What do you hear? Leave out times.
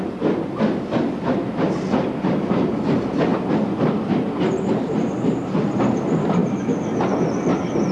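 Steam locomotive starting a train away.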